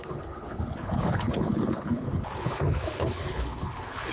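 Water splashing and slapping at the side of a small fishing boat, with two sharp knocks a little under a second apart in the second half.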